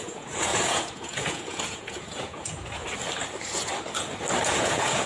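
Soft chewing and mouth sounds from eating a shawarma wrap, with a brief rustle of its paper wrapper being handled about four and a half seconds in.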